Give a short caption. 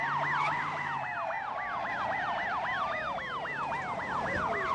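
Police car sirens: a couple of long rising wails.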